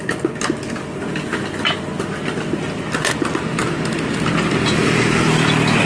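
Low engine rumble of a passing motor vehicle, growing louder through the second half. A few light metallic clicks in the first half come from the cut-off saw's vise handwheel and screw being turned by hand.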